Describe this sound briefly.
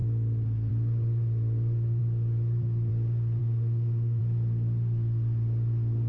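Steady low drone of a vehicle's engine running.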